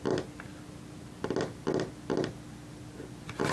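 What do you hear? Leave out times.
Long fingernails tapping on a paper towel, a few scattered soft taps.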